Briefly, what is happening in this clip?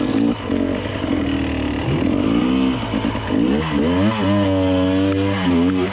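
Dirt bike engine running at low, uneven revs, the throttle opened and closed again and again while the bike crawls over rocks.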